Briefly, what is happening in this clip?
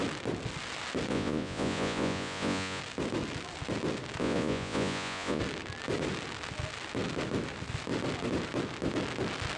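Fireworks display going off.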